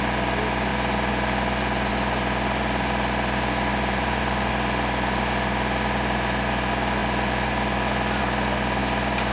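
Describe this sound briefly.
Engine of a rail-mounted catenary maintenance gantry running steadily at idle.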